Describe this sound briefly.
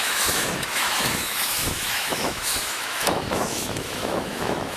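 Ice hockey skates scraping and carving the ice at speed, with sticks clacking and knocking.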